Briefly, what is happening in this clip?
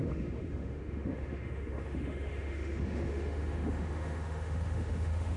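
Steady low rumble of a road vehicle.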